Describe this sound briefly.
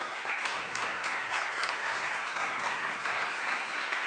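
Audience applauding.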